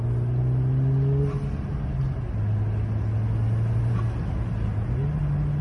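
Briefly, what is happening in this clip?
10th-generation Honda Civic Si's turbocharged 1.5-litre four-cylinder revved in a string of short rises and falls while parked.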